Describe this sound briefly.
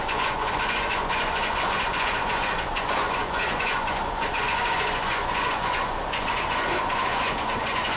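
A commercial gillnet fishing boat's engine and deck machinery running loud and steady, with a constant whine and scattered rattles and knocks.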